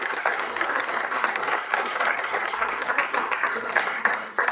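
Audience applauding, a dense steady clapping that thins out and fades near the end.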